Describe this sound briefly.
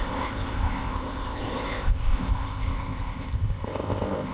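Dirt bike engine running under way, its pitch rising and falling again and again as the throttle is worked, over a steady low rumble.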